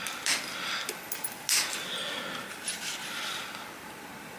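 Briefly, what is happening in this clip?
Pressure flaking a stone disc with an antler tine: sharp clicks and snaps as small flakes pop off its edge, irregularly spaced, with a little scraping of the tool on the stone between them.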